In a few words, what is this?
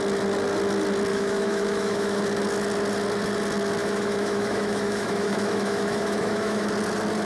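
race car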